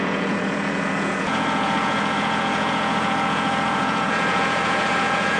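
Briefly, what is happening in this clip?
Compact tractor engine running steadily, heard from the operator's seat, its note stepping up and down a few times as the engine speed changes.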